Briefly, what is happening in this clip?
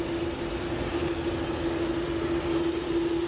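Boeing 787-8's turbofan engines (GE GEnx-1B) running at low taxi power as the airliner rolls along the runway: a steady mid-pitched whine over a broad, even rumble that neither rises nor falls.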